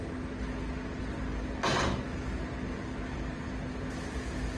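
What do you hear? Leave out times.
Chopped onions frying in oil in a nonstick wok, stirred with a silicone spatula, over a steady low hum.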